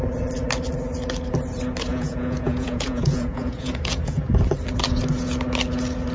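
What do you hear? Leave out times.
Photocards being handled, shuffled and tapped together on a table with light clicks and scrapes.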